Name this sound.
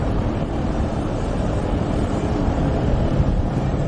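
engine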